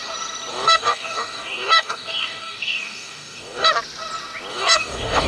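Geese honking: about five loud, nasal calls at uneven spacing, with fainter calls between them.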